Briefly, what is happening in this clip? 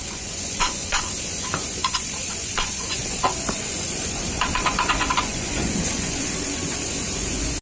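Scattered sharp metal clinks and taps of a ring spanner working the bolts of a truck clutch pressure plate assembly on its flywheel, over a steady high-pitched hiss.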